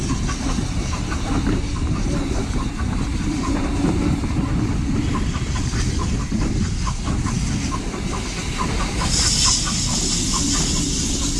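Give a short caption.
Heritage railway train running along the track.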